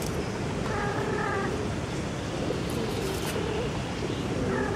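Capuchin monkey calls: two short calls, each held at a steady pitch, about a second in and again near the end. They sit over a steady background hiss with a few soft clicks.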